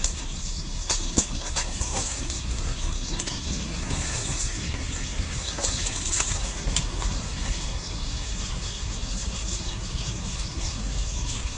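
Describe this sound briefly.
Wet mud and water: scattered small drips, pops and squelches over a steady low background rumble.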